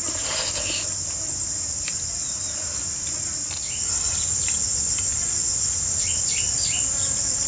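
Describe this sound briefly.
Steady, high-pitched insect chorus in forest.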